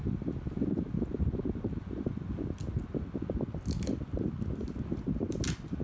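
Steady low rumble of a fan, with three short crisp sounds about three, four and nearly six seconds in.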